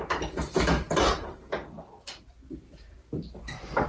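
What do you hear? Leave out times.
A wooden axe handle being shaved down by hand with a bladed tool.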